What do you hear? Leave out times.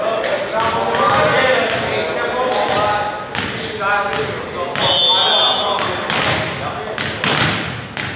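Volleyball rally in a gymnasium: players shouting and calling to each other over repeated sharp smacks of the ball on hands and floor, with short high squeaks of shoes on the hardwood, all echoing in the hall.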